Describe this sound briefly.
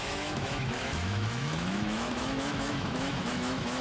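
Small old Toyota's engine revved hard and held at high revs during a burnout, with its spinning rear tyres screeching and smoking on the asphalt.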